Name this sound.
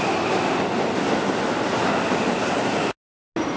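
electric train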